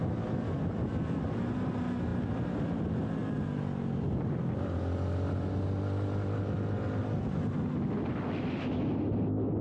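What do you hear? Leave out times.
Motorcycle engine running while riding along the road, heard from on the bike.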